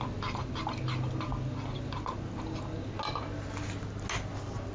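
A spoon stirring liquid in a small saucepan, with a few light clinks and scrapes against the pan's side in the second half, the sharpest a little after four seconds.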